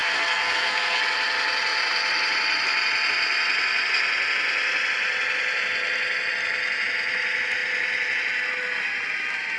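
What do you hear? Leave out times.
Sound-decoder diesel engine sound from an HO-scale model locomotive's speaker, with the load-sensing decoder shaping the engine sound to the weight of the train it is pulling. It runs steadily as a hum with a hiss over it.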